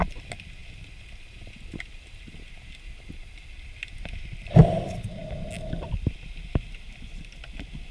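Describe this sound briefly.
Underwater sound picked up by a diver's camera.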